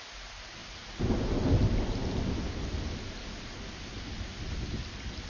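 Steady rain falling, with a low roll of thunder coming in about a second in and slowly fading away.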